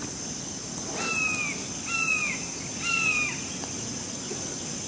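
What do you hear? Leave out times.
Steady high-pitched insect buzz over natural swamp ambience.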